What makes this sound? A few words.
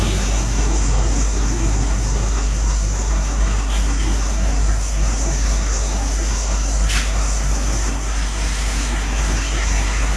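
diesel locomotive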